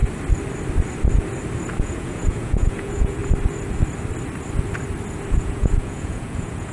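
Insects chirping in an even, high-pitched pulse about three times a second, with irregular low thumps over it.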